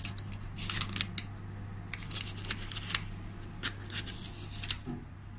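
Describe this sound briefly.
Freshly baked scone being broken open by hand on a paper-lined baking tray: its crisp crust crackles in several short clusters of dry crackling.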